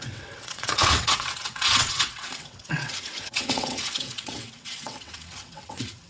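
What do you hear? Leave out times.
Kitchen knife knocking on a bamboo cutting board as garlic cloves are cut and crushed under the blade.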